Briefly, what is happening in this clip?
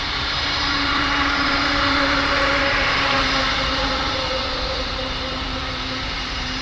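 Distant passenger airliner's engines running on the runway.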